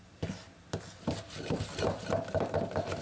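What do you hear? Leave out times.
Spatula beating softened butter and icing sugar in a stainless steel bowl, the blade knocking and scraping against the ringing metal. It starts with a few separate strokes.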